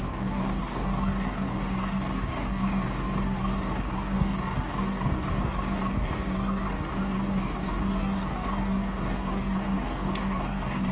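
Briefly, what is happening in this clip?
Crane truck's engine running steadily to power the crane as it hoists a small boat on slings, a continuous hum with a low tone that wavers on and off.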